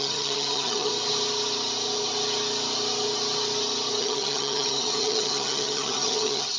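Lathe running with a wooden pool cue butt spinning in it, and sandpaper held by hand against the turning wood giving a steady hiss over the motor's hum. Both stop about six and a half seconds in, the hiss fading out within the next second.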